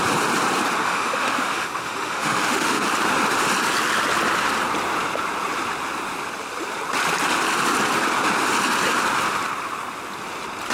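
Sea waves washing in a steady rush of surf, swelling suddenly about two and a half seconds in, again about seven seconds in and near the end, and easing off in between.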